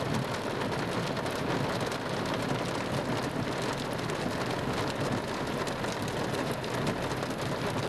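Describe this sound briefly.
Heavy downpour of rain mixed with pea-sized hail, falling steadily as a dense, even hiss of drops.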